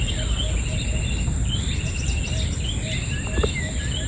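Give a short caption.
Evening tropical outdoor ambience.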